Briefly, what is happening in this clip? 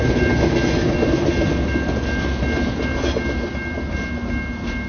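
Two TasRail TR class diesel locomotives passing over a level crossing.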